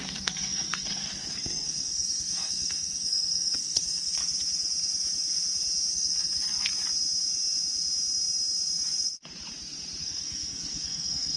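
Forest insects keeping up a steady high-pitched drone, with faint rustles and snaps of footsteps in leaf litter. The sound cuts out for an instant about nine and a half seconds in and picks up again.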